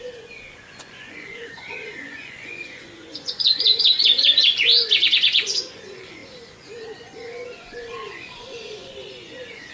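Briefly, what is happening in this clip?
Birdsong.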